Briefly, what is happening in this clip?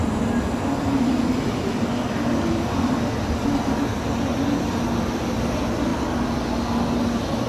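Steady low hum and rumble of a Tokaido Shinkansen train at the platform, with a wavering droning tone.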